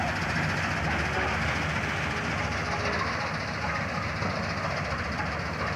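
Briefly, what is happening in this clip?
Simran 676 self-propelled combine harvester, with an Ashok Leyland H6 diesel engine, running steadily under load as it cuts standing grain: a loud, continuous mechanical drone of engine and threshing machinery, easing off slightly as it moves past.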